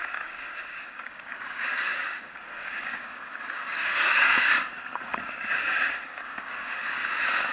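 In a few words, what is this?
snowboard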